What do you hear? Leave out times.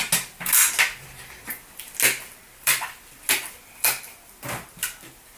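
Sharp clicks and taps from hands handling a trading card box and its packaging.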